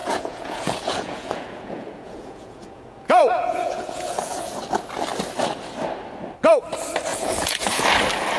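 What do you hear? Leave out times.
Hockey goalie's skates and pads scraping across the ice in repeated lateral pushes in a goaltending drill.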